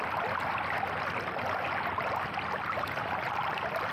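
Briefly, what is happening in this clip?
Steady water noise of rain falling on shallow, flowing floodwater, with a fine patter of small drops and splashes throughout.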